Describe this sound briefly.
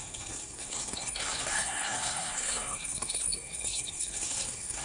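A mother hen and her chicks foraging in dry leaves: rustling and light pecking taps.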